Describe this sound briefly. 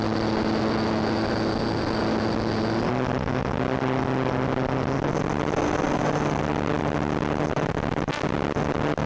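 Electric motor and propeller of a Durafly Tundra RC plane running steadily in flight, heard from the onboard camera: a steady hum with a high whine over wind rush.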